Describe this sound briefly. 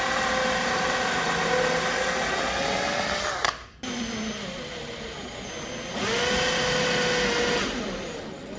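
Electric drill with a twist bit boring pilot holes into a softwood board, the motor whining steadily under load.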